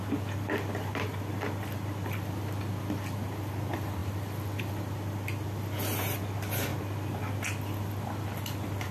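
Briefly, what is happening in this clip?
Eating by hand at a table: scattered small clicks and taps of fingers and a spoon against ceramic plates and bowls, over a steady low hum.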